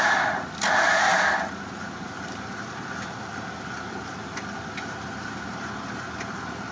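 Electric winch on a Toyota FJ Cruiser running under load, hauling on a strap anchored to a birch tree: two pulls with a short break about half a second in, then it stops about one and a half seconds in, leaving the truck's engine idling.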